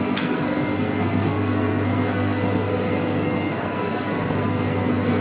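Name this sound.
welding arc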